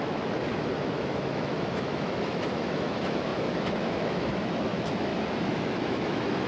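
Steady rush of ocean surf breaking over a low-tide reef, mixed with some wind.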